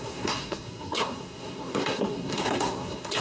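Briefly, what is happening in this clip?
Skateboard on a concrete sidewalk: the wooden deck popping, flipping and slapping down, with the wheels clacking as the rider lands tricks. There is a string of sharp clacks.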